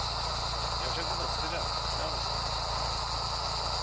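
Steady, high-pitched insect chorus shrilling without a break.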